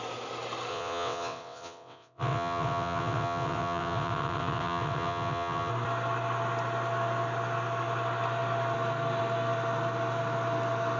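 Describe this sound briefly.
Machine-shop power tools heard in turn: a metal lathe running.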